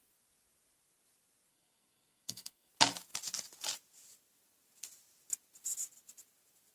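A plastic Blu-ray case handled and laid flat on a plastic-covered table: a cluster of clacks and crinkles about three seconds in, then a few lighter plastic rustles and ticks.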